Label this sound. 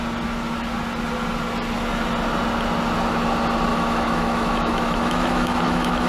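pool pump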